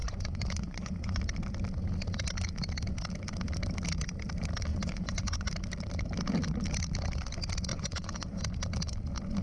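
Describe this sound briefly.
Wind buffeting the microphone of a camera riding on a moving mountain bike, over the rolling of knobby tyres on a gravelly dirt road: a steady low rumble with a hiss on top.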